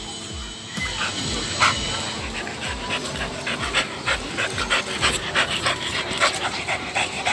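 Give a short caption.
Dogs panting while play-wrestling, with scattered short clicks and scuffs throughout.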